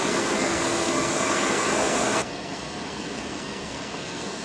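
Truck assembly plant floor noise: a steady din of machinery with several steady tones running through it. It cuts off abruptly about two and a half seconds in, leaving a quieter, even hiss.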